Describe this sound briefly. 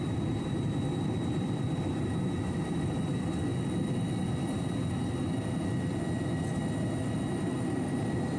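Steady in-flight drone of an Airbus A321 with CFM56 engines, heard from the cabin: a deep engine and airflow rumble with faint steady high whines above it.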